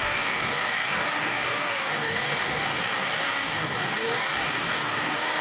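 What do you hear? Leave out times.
Battery-powered Ryobi electric chainsaw cutting wood, its motor whine dipping in pitch again and again as the chain bogs down in the cut.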